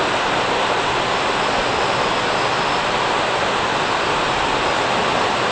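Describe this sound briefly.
Steady, even hiss of background noise with no distinct game sounds or other events.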